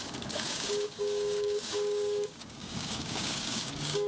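Car horn honking at slow traffic ahead, with a steady two-note tone: a short tap about a second in, two longer blasts, then a long blast near the end. Rain drums on the vehicle underneath.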